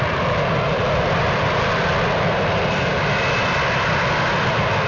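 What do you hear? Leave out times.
F-35B's Pratt & Whitney F135 engine and shaft-driven lift fan running at high power as the jet hovers in its vertical-landing mode, a loud, steady roar with faint whining tones above it.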